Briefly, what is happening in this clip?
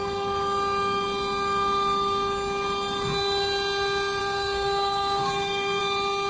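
CNC router spindle running at a steady high-pitched whine as it cuts cabinet door panels.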